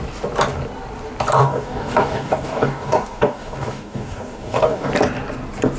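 Hand polishing of a kitchen knife blade with a rag charged with olive oil and white polishing paste: light, irregular knocks and rubbing noises as the blade and rag are worked over the surface, about a dozen small knocks spread through.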